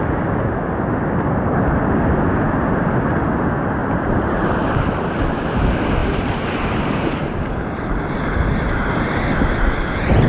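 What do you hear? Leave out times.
Whitewater rapids rushing loudly and steadily around a kayak running them, heard close up from the boat and muffled.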